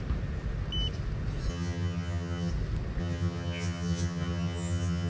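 Outdoor ambience: a steady low rumble, like wind or distant traffic, with a few faint, short chirps from small birds.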